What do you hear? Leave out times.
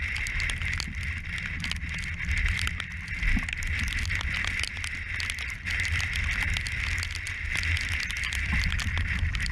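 Strong wind buffeting a deck-mounted camera's microphone on a yacht heeled in heavy weather, with a steady hiss of rushing water. Spray spatters against the camera housing as many small ticks.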